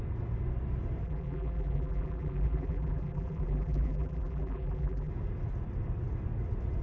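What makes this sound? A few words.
car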